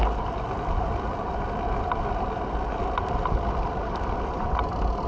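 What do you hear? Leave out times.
Recumbent trike rolling along pavement: a steady hum of tyres and drivetrain with frequent small rattles, picked up by a camera mounted on the trike's frame.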